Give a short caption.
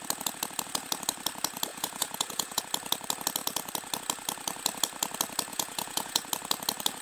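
Jerry Howell model V-twin petrol engine running steadily with a fast, even beat.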